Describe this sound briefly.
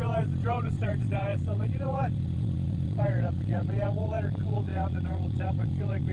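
Can-Am Maverick X3 side-by-side idling with a steady low hum, with people talking over it.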